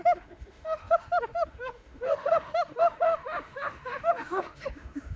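Hearty male laughter: long runs of rapid, repeated ha-ha bursts, with a short break about one and a half seconds in.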